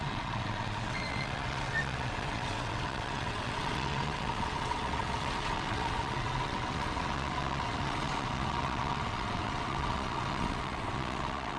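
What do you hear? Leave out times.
John Deere 6155R tractor's 6.8-litre six-cylinder diesel engine running steadily, with a constant whine over the engine note and a few faint short chirps.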